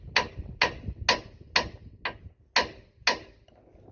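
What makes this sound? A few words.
hammer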